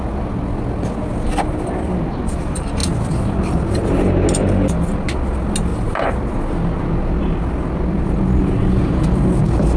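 Small metal clicks from a homemade steel tap wrench being handled and adjusted, with one sharp metallic clink about six seconds in and a few more clicks near the end as it is set down. A steady low rumble runs underneath.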